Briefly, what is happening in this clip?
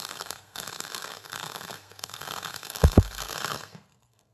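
MIG (GMAW) welding arc crackling and sputtering on galvanized steel plate whose zinc coating has not been ground off, throwing heavy spatter. The arc breaks briefly a few times.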